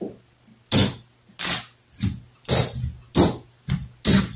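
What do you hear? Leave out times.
Casino chips clicking as they are picked up, stacked and set down on a craps table layout.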